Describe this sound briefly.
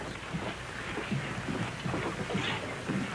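A roomful of people moving about and settling onto wooden pews: irregular footsteps, knocks and rustling.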